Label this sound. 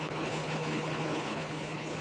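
machine hum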